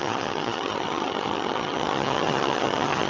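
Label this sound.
surf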